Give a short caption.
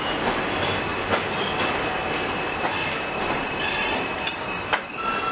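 R46 subway train running on an elevated steel track, a steady rumble with high wheel squeal and scattered clacks as the wheels cross rail joints and switches.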